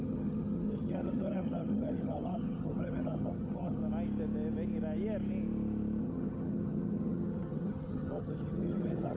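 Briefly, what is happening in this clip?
CFMoto CForce ATV engine running steadily as the quad climbs a rough dirt track at low speed.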